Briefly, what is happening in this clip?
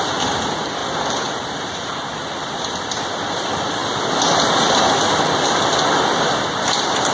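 Heavy rain and small hail pelting a window, a steady hiss with sharp ticks of hailstones striking.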